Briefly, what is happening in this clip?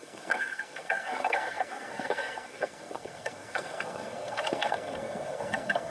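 Footsteps on rocky ground and dry brush scraping past while walking through desert scrub, with sharp clicks and knocks scattered throughout.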